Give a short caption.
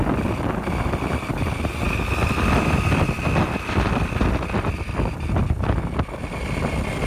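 Carburetted Honda Beat scooter running under way, with a harsh rattling and hissing from its left-side CVT casing over a thin steady whine. The noise comes from the clutch bell (clutch outer) rubbing against the CVT crankcase, because a non-original replacement part no longer holds it press-fit.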